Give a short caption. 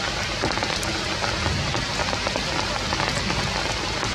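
Steady rain falling on forest leaves, a constant hiss with scattered sharp taps of single drops.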